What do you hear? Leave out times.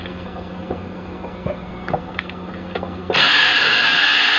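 A few sharp metallic clicks and knocks as the steel dog-proof trap is handled.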